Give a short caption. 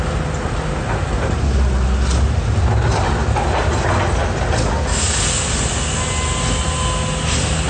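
Cat 320D hydraulic excavator's diesel engine running with a steady low rumble while its bucket digs into soil and rock, with repeated knocks and clanks as rocks and the bucket strike.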